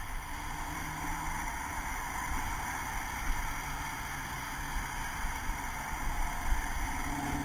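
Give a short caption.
Street traffic heard from a helmet camera on a moving bicycle: a steady mix of passing car engines and road noise.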